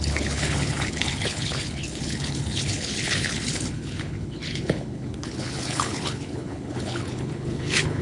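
Rice-washing water and wet kitchen scraps trickling and dripping from a tilted plastic basin onto a compost pile. A few faint clicks, and a sharper one near the end.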